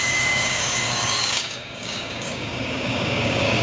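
Table saw blade cutting through a wooden board pushed on a sled. The cut ends abruptly about one and a half seconds in, and the saw keeps running free.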